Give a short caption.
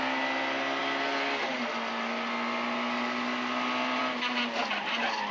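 Peugeot 106 Rallye's 1.3-litre four-cylinder engine running hard during a rally stage.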